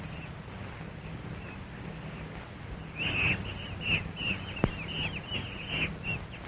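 Monkeys chattering in a run of short, shrill calls for about three seconds midway, with one sharp click among them, over a steady low hum and hiss of an old film soundtrack.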